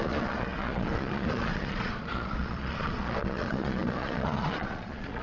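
Mountain bike riding down a rough dirt trail: steady tyre noise over dirt and rock with scattered knocks and rattles from the bike, and wind on the microphone.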